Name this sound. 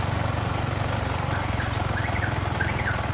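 motorcycle engine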